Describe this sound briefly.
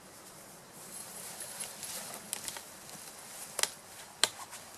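Nylon hammock fabric and mosquito netting rustling as a person climbs in and settles into the hammock, with a few sharp clicks and knocks.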